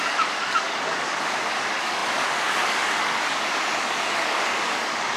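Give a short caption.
Steady wash of sea surf.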